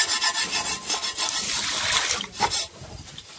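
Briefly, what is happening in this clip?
Metal pots being scoured by hand: a steady, rough scraping and rubbing on metal.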